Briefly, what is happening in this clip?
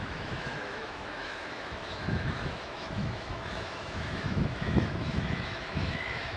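Wind gusting on the microphone in irregular low bursts.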